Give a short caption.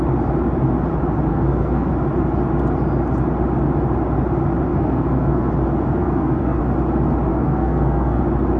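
Steady cabin noise inside a Boeing 737-900ER airliner during its descent: air rushing past the fuselage and the drone of its CFM56 engines.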